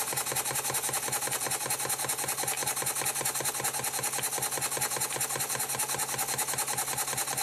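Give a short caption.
Model horizontal live-steam engine running fast under steam, its exhaust chuffing in a quick, even rhythm with the knock of worn, sloppy main bearings.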